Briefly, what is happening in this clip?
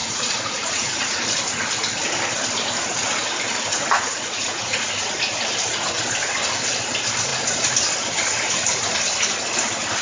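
Steady rain falling on a shadehouse and hanging orchid plants: an even hiss with many small drop taps.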